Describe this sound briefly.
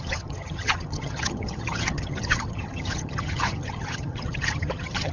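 Shallow seawater lapping and sloshing against a concrete seawall, with a steady stream of small splashes and trickling clicks over a low rumble.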